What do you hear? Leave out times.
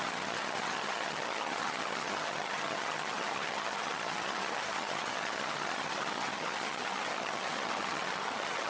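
Water pouring from inlet pipes into a koi pond, a steady, even rush of splashing water.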